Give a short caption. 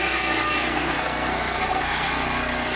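Junior Peterson swingblade sawmill running on its 13.5 horsepower Briggs & Stratton engine, its circular blade cutting through a log.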